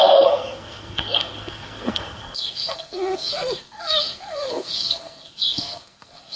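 A short laugh at the start, then a run of short, high-pitched squeals and whines from a puppy and a kitten play-fighting, several a second with sliding pitch.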